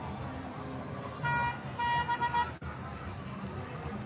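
Golf cart horn honking: one short steady blast about one and a half seconds in, then a quick run of three or four toots, over a background of crowd chatter.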